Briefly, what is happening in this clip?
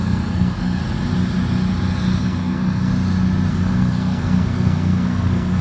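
Class 60 diesel locomotive's Mirrlees eight-cylinder engine working as it approaches at the head of a freight train.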